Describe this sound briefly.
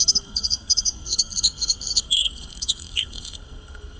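Bluethroat singing.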